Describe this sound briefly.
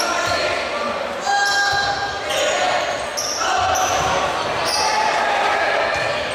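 Volleyball rallies in a large echoing gym: the ball is struck and hits the floor several times, while players and spectators call out and chatter throughout. The sound eases briefly between points.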